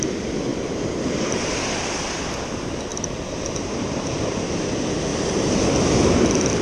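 Sea surf washing in against the rocky shore, a steady rush that swells as a wave comes in near the end, with some wind on the microphone.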